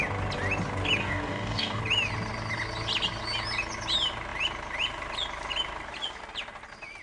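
Small birds chirping over and over in short, quick, falling chirps, above a low steady drone. Everything fades out just before the end.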